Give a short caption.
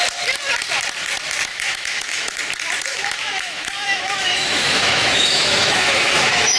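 Indoor volleyball rally in a large gym: the ball struck again and again, sneakers squeaking on the court floor, and players and spectators calling out.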